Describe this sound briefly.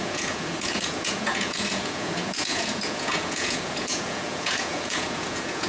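Lock pick raking and probing the pins inside a Keso 2000 cylinder, giving faint, irregular small metallic clicks and scratches.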